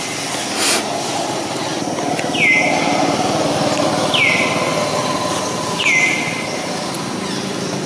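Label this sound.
bird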